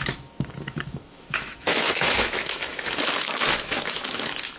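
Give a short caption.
Kitchen work sounds.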